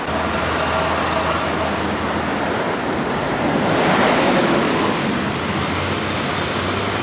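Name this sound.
traffic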